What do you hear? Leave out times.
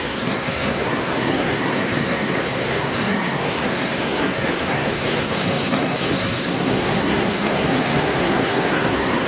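A 125 mm angle grinder running steadily at full speed, its abrasive disc grinding the steel top face of a railroad rail: a constant hiss of grinding with a high motor whine over it.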